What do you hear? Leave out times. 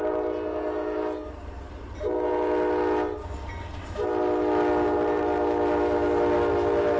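Freight locomotive air horn blowing for a grade crossing.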